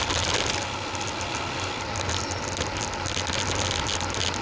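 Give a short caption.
Wind buffeting a bicycle-mounted action camera's microphone at speed, over the steady rumble of tyres on tarmac, with occasional short knocks from bumps in the road.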